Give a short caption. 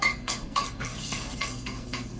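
A wooden spoon stirring dal in a tall stainless steel stockpot, tapping and scraping against the pot in a run of light knocks.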